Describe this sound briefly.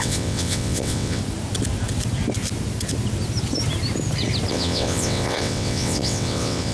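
Small irregular clicks and taps from a baiting needle being pushed through a packed solid PVA bag and from handling it, two of them louder, with a few bird chirps in the background.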